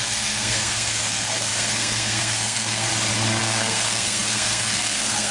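A mobile crane's diesel engine running steadily, its low hum slightly stronger about halfway through, under a steady hiss.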